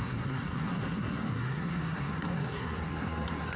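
Mercedes truck's engine running steadily at a low, even speed, with a couple of light clicks near the end.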